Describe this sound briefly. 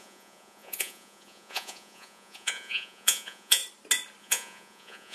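Wooden chopsticks tapping and scraping against a white ceramic bowl while eating noodles, a series of short separate clicks and clinks.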